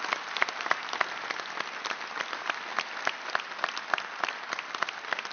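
A crowd applauding: many hands clapping steadily, thinning a little toward the end.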